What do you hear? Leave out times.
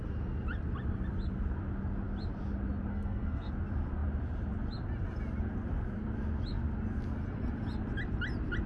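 Steady outdoor background rumble.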